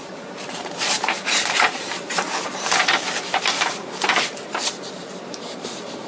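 Paper pages of a stapled instruction manual rustling and crackling as they are turned over and handled, a quick run of rustles that dies away about five seconds in.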